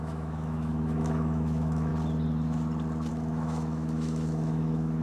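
A steady low mechanical hum with a few faint light ticks over it.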